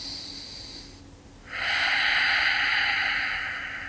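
A man's long, audible breath, starting a little under two seconds in and slowly fading away, taken during a yoga stretch.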